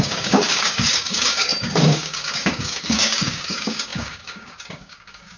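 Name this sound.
commotion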